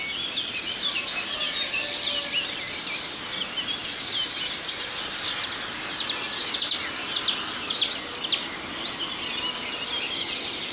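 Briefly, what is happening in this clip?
A dense chorus of small birds chirping without pause, with a thin high trill that comes and goes.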